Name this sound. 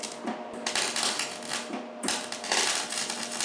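welding torch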